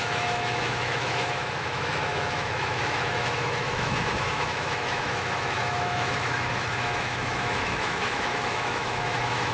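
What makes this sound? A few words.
freight train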